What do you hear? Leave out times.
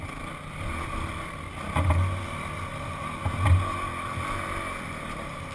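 Honda CRF dirt bike engine running under a rider's helmet camera over rocky, sandy trail, with frequent knocks and thumps from the bumps.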